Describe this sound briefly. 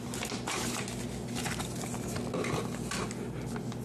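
Clear plastic bags holding plastic model-kit runners crinkling in irregular bursts as they are handled, over a steady low hum.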